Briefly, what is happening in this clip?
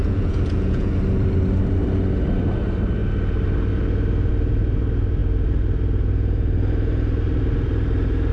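KTM 1290 Super Adventure R's V-twin engine running steadily at low road speed.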